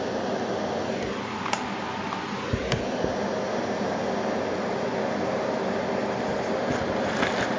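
Steady fan-like mechanical hum and hiss, with two faint clicks and a low bump of camera handling between about two and three seconds in.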